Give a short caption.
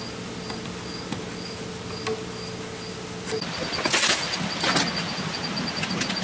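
Thin ebony binding strips being handled and bent by hand over a hot aluminium bending pipe: a scatter of sharp clicks and taps as the strips knock against the pipe and bench, with a soft hiss between them.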